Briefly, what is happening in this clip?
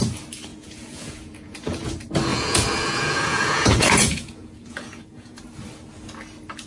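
Roddie R8 pipe bursting machine pulling its steel cable.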